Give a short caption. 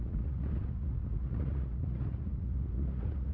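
Loud, steady wind noise buffeting the microphone on a motorcycle being ridden: a dense low rumble with irregular gusts of hiss.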